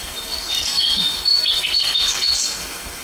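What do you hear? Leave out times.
Wild birds chirping and calling.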